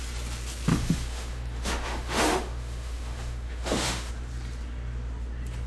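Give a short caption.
A cardboard shipping case being opened and its boxes handled: scattered knocks and thunks with a few short scraping rustles of cardboard, over a steady low hum.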